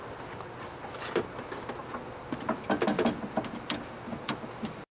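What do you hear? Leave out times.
Fiberglass anchor poles knocking and clacking in their holders against an aluminum jon boat as they are handled.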